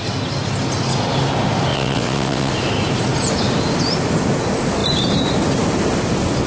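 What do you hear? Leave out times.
Countryside ambience with birds chirping and calling now and then.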